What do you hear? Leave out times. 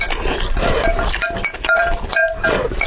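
Wooden spoon scraping and clinking against a glass bowl while scooping rice grains from broth, with short repeated squeaks, amid close-miked mouth and eating sounds.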